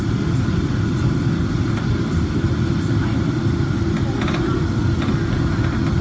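Von Roll Mk III monorail car running along its guideway, heard from inside the cabin: a steady low rumble with a fainter steady hum above it, and light clicking near the end.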